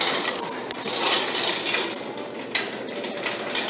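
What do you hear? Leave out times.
Metal wire shopping cart rattling and clattering as it is handled and pushed along.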